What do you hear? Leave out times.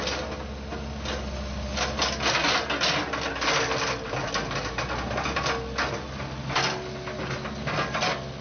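CAT 312B tracked excavator's diesel engine running under hydraulic load.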